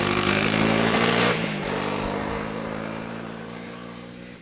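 Honda CRF300L single-cylinder four-stroke motorcycle engine running close by and loud, then dropping sharply about one and a half seconds in and fading steadily as the bike moves away.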